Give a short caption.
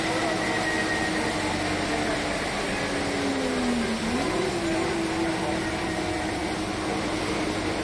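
Renault R312 city bus running, heard from inside the cabin: a steady engine drone whose note slowly falls.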